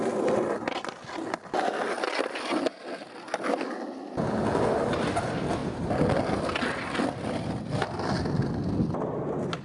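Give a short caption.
Skateboard wheels rolling on asphalt and concrete, broken by sharp wooden clacks of the tail popping and the board landing.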